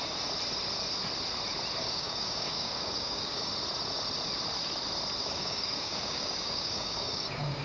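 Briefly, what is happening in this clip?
A steady, high-pitched shrill of an insect chorus over a dense outdoor noise background.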